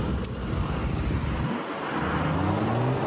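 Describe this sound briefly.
BMW G310RR's single-cylinder engine running through a newly fitted aftermarket exhaust with its dB killer still in. It idles with a steady pulsing beat and is revved up and back down a few times.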